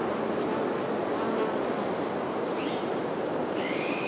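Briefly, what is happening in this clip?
Steady rush of wind through pine trees.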